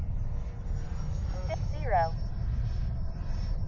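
Steady, faint whine of distant 90mm electric ducted-fan RC jets (Freewing F-22A Raptors) flying overhead, under a constant low rumble of wind buffeting the microphone.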